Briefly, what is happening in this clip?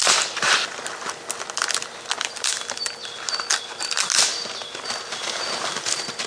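Rustling and crinkling of gloves, clothing and gear being handled in the snow, with a few sharp clicks and cracks.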